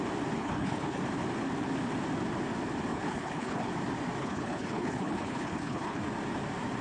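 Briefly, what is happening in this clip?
Heavy truck diesel engine running steadily.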